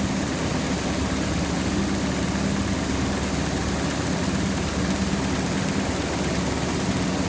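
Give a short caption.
Yitai centre-line zipper needle looms running: a steady, dense mechanical noise with a constant low hum and no change in speed.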